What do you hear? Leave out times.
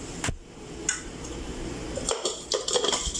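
Kitchen handling clatter: a string of short knocks and clicks as chopped bread is put into a plastic mixer-grinder jar and the lidded jar is handled on a tiled counter. The grinder is not running.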